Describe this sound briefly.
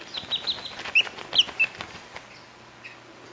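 Young chicks peeping, many short high calls in quick runs, with rustling of feathers and towel as they scratch, roll and flap in a dust-bath on a bath towel.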